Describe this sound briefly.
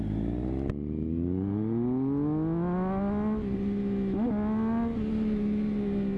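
Sport motorcycle engines revving and running through the gears, the pitch climbing and dropping again and again.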